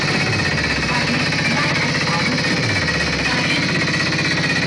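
Very loud, heavily distorted bass from a DJ loudspeaker stack: a fast, rattling pulse, with a deep falling bass sweep about half a second in and another near three seconds.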